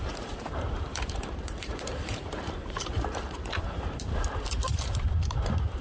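Twigs and branches snapping and crackling in irregular sharp clicks as someone pushes through dense woody brush, over a low rumble of body movement.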